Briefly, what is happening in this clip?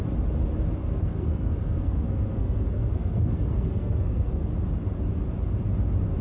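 Car driving at highway speed: a steady low drone of tyre and engine noise, with a couple of faint clicks.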